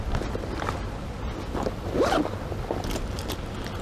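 Scattered clicks, scrapes and rustling of fishing gear being handled by hand, with one short squeak that rises and falls in pitch about two seconds in.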